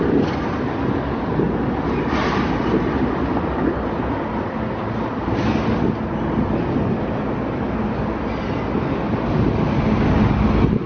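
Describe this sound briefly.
Canadian Pacific freight train passing close by.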